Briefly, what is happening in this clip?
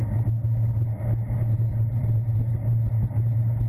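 Loud, steady low rumble of wind and road vibration picked up by a handlebar-mounted GoPro Hero 2 on a moving bicycle.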